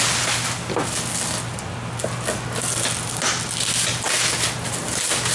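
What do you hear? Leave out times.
Plastic bubble wrap crinkling and crackling as it is cut open with a utility knife and pulled off a rolled shutter curtain, in irregular bursts with a few sharp clicks.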